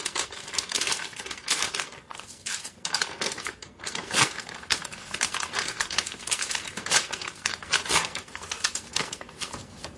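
Plastic bag of wall putty crinkling and rustling as it is handled and opened, a dense run of irregular crackles that swells louder several times.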